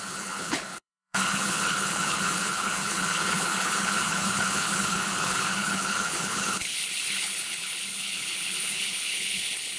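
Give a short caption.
Steam hissing from a miniature live-steam locomotive.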